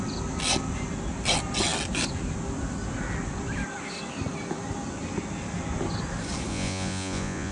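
Outdoor ambience: a steady high insect drone and a few brief bird chirps. Short rustles of cloth being handled come in the first two seconds, and a low rumble falls away about four seconds in.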